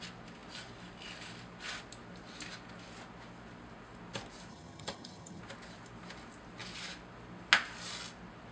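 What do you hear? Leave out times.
Kitchen knife slicing and scraping through a fleshy aloe vera leaf on a plastic cutting board, filleting the gel from the skin: scattered soft cuts and clicks.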